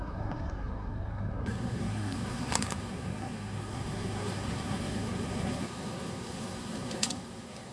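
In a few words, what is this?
car engine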